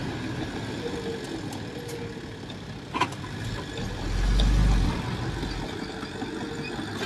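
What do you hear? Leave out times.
Heavy diesel earthmoving machinery, a bulldozer or dump truck, running steadily with its engine note shifting slightly.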